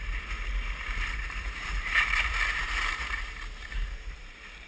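Skis hissing and scraping over packed snow, with wind rumbling on the microphone of a skier's camera as it moves downhill; both ease off near the end as the skier slows.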